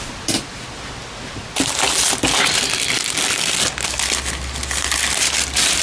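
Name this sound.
plastic bag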